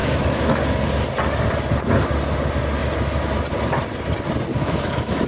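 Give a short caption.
Hitachi hydraulic excavator's diesel engine running under load as the machine crawls along on its steel tracks, with scattered knocks.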